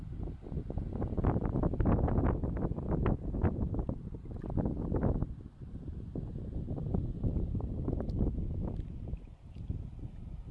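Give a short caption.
Wind buffeting the microphone in irregular gusts: a low rumble that rises and falls.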